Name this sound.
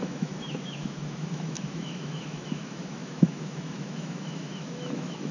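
kayak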